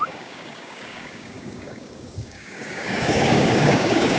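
Waves washing at the water's edge, with wind noise on the microphone, swelling louder about three seconds in.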